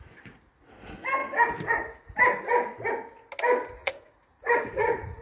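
Doberman dogs barking in a rapid run of short, repeated barks, starting about half a second in and going on in clusters. Two sharp clicks come in the middle.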